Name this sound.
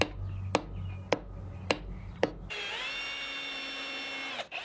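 hammer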